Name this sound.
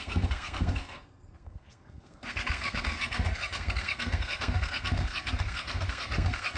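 motorcycle engine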